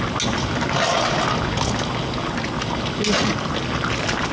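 Chicken in hot sauce simmering and bubbling in a cast iron Dutch oven with its lid lifted, a steady sizzling hiss. Two sharp metal clinks from tongs on the pot, one just after the start and one about three seconds in.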